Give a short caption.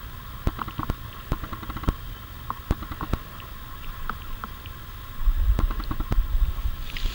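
A cat licking a mushroom cap.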